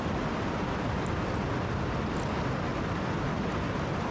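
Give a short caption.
Steady rush of a fast river running over rocks and gravel, an even, unbroken noise.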